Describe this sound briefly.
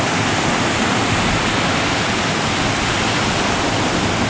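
Steady rushing noise of surf breaking on a sandy beach.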